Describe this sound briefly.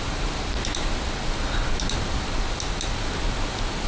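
Computer mouse buttons clicking faintly, about ten short clicks, many in quick press-and-release pairs, spaced irregularly.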